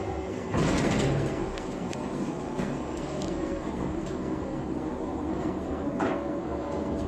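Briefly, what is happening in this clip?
Schindler hydraulic elevator.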